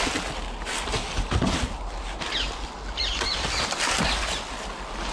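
Wind rumbling on the microphone outdoors, with two dull knocks of dry logs being handled from a firewood pile, one about one and a half seconds in and one about four seconds in, and small birds chirping.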